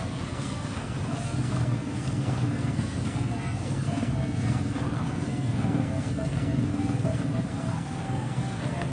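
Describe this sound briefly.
Wind rumbling on the microphone over distant voices along a river.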